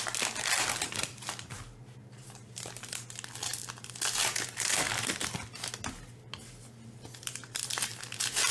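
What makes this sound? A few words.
card pack wrapper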